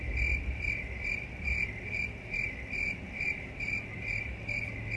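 A cricket chirping steadily, a little over two chirps a second, at low volume.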